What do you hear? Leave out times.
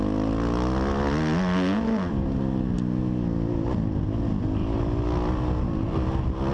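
Motocross bike engine being ridden hard, revving up and dropping back over and over.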